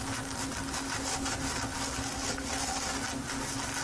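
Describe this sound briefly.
Toothbrush bristles scrubbing a vinegar-wet circuit board, rapid back-and-forth scratchy strokes going on without a break. It is the cleaning of corrosion from the board's solder side.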